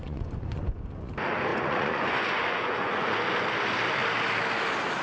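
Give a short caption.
Wind buffeting the microphone in a snowstorm, a low rumble.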